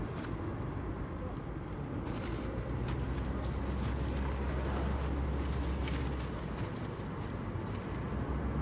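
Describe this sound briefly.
Engine and road noise of a Toyota vehicle heard from inside the cabin as it drives a winding mountain highway: a steady low engine hum that steps in pitch now and then.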